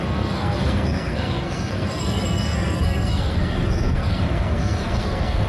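Steady low outdoor rumble on the microphone, with faint short high chirps scattered through it.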